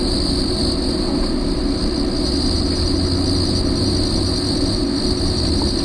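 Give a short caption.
Steady night chorus of crickets with a continuous low rumble underneath.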